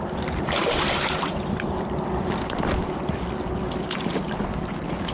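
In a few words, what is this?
fish splashing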